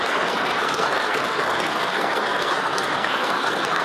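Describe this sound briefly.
Crowd applauding: many people clapping together in a dense, steady round of applause.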